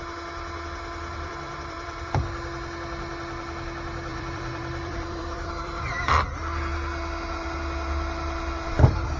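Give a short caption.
Black+Decker cordless drill running with a steady whine as it bores a hole in a boat's console.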